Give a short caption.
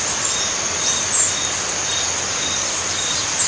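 Tropical forest ambience over an even hiss.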